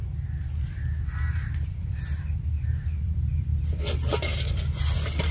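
Outdoor ambience: a steady low rumble, faint bird calls in the first half, and a patch of rustling crackles from about three and a half seconds in.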